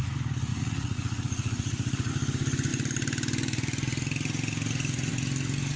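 Hyundai Accent's gasoline engine idling steadily, with a fast even pulse.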